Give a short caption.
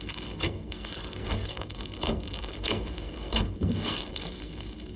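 Hands kneading and squeezing a large mass of foamy slime, making irregular sticky pops and crackles.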